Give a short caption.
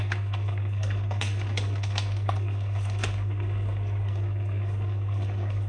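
Fish stew in an evaporated-milk sauce simmering gently in a frying pan, with soft bubbling pops. Under it is a steady low hum.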